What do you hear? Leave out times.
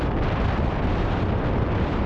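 Wind rushing over the microphone of a Yamaha MT-15 V2 ridden at highway speed in sixth gear, a loud steady rush with the motorcycle's engine and road noise beneath it.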